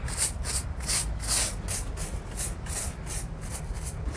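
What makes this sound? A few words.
brush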